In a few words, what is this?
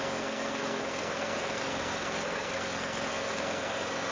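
snow blower engine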